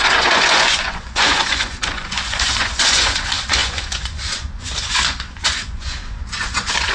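Large paper plan sheets rustling and crinkling as they are pulled out and leafed through by hand. The rustles come in irregular bursts and are loudest in the first second.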